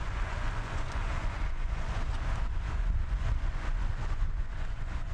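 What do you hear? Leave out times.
Diesel tractor engines running steadily under load as the tractors pull ploughs through the soil.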